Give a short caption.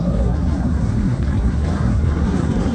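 Race cars' engines running hard around the oval, loud and continuous, the pitch rising and falling as the cars accelerate and pass.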